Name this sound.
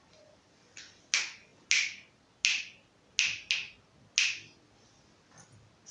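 finger snap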